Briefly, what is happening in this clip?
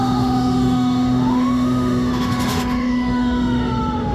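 Fire truck engines running.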